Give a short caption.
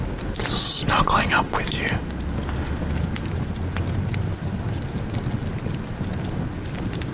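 One person breathing softly and close to the microphone.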